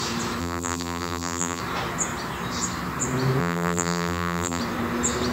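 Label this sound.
bird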